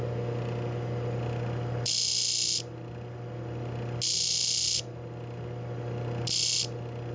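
Motor-driven horizontal abrasive disc running with a steady hum. A broken twist drill bit is touched to the spinning disc three times in short, loud hissing grinding passes, each under a second, regrinding its tip.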